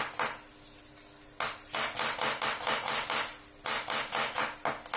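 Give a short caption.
Kitchen knife slicing garlic cloves on a wooden chopping board.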